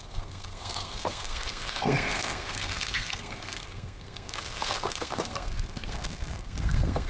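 Electric poultry netting being pulled out of a tangled pile and gathered up: a quiet rustle of the mesh with many scattered sharp clicks and ticks.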